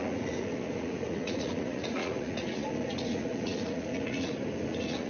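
Metal ladle scraping and clinking against a wok as chilli prawns and sauce are served out onto a plate, a series of short scrapes from about a second in. A steady kitchen hum runs underneath.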